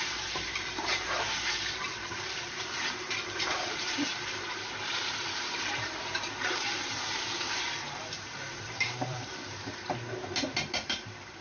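Beef pieces frying with onion in an aluminium pressure cooker, sizzling as a metal spoon stirs and scrapes them around the pot. Near the end, a quick run of sharp metal clinks.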